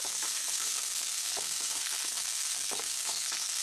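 Cut spring onion stalks sizzling in hot mustard oil in a metal kadai, stirred with a wooden spatula that knocks and scrapes against the pan now and then.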